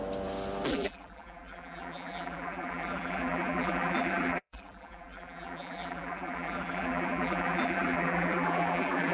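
A BMC lorry approaching along a road, its engine and tyre noise growing steadily louder, broken off once by a sudden cut about halfway through, then swelling again to its loudest near the end. A short, loud bang comes about a second in.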